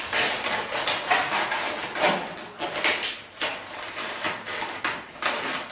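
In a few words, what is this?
balloon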